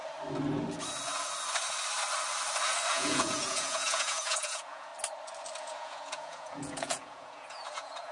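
Cordless drill running and boring through thin sheet metal for about four seconds, starting about half a second in, followed by several sharp clicks and taps of metal and tools being handled.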